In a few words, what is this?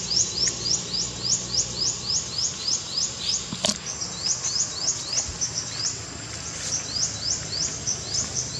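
bird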